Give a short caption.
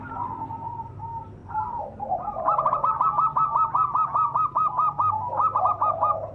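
Zebra doves (perkutut) cooing.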